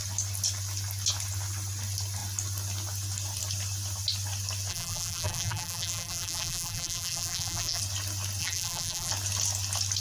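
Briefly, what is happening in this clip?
Spiced bread-and-vegetable patties deep-frying in hot oil in a wok.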